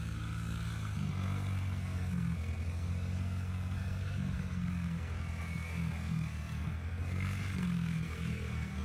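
Small kids' dirt bike engine running as the bike is ridden, its pitch and loudness rising and falling with the throttle.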